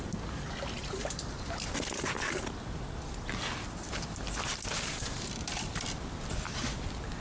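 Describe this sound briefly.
Splashing and trickling water as a hooked bream is drawn to the bank and lifted out of the lake in a landing net.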